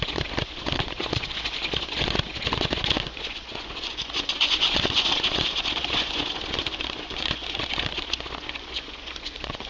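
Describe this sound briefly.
Mountain bike riding over a dirt and gravel track: tyres crunching, with frequent sharp clicks and rattles over bumps.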